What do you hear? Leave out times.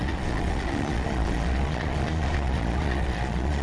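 Osaka Metro Sakaisuji Line subway train running through a tunnel, heard from inside the front car.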